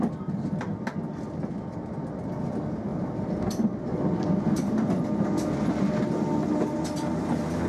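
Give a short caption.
Class 319 electric multiple unit pulling out and passing close by, its wheels clicking over the rail joints over a dense running rumble.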